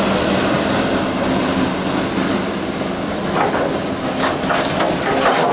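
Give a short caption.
Crawler hydraulic excavator's diesel engine running steadily under load as it digs and swings.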